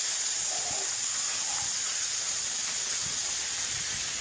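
Two plastic cola bottles erupting in foam fountains: a loud, steady hiss of spraying fizz.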